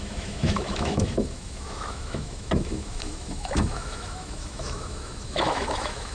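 Knocks and thumps on the hull of a small aluminum boat: about four sharp ones in the first part, then a short rush of splashing or rustling noise near the end.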